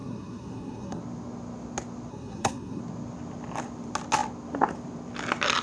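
Handling noise close to the microphone: a hard plastic disc and a person shifting on pebbled concrete. A few sharp clicks, then a cluster of scraping, crunching taps in the second half, over a steady low hum.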